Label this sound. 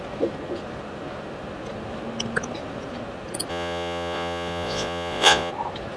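computer keyboard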